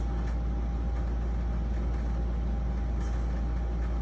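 Steady low hum of room background noise, with a faint steady high tone above it and no other events.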